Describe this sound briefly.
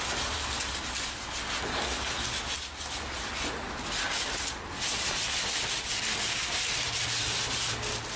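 Steady rustling and scraping in animal bedding.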